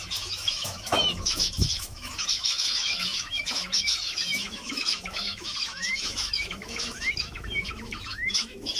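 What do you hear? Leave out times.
A flock of zebra finches calling continuously, many short calls overlapping into a busy chatter, with occasional wing flutters.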